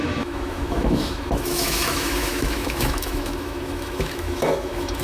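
Boiled chicken and its cooking broth being poured into a metal strainer, the broth splashing through, with clinks and knocks of metal pot and strainer. The loudest knock comes near the end.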